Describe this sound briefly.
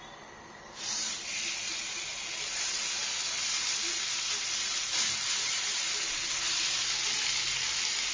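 Raw minced pork sizzling in a hot non-stick frying pan.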